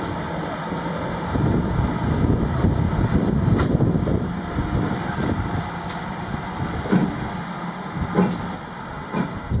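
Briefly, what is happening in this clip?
GWR Modified Hall 4-6-0 steam locomotive No. 7903 Foremarke Hall moving off slowly, with a steady hiss of steam.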